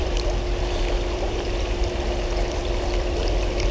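Creek water flowing, a steady low rushing, with a faint steady hum running under it.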